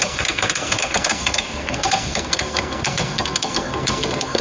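Retractable ratchet tie-down strap being cranked: quick runs of sharp ratchet clicks with short pauses between lever strokes, as the strap is tightened to cinch a motorcycle down in a truck bed.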